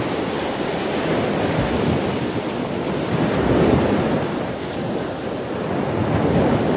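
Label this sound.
noise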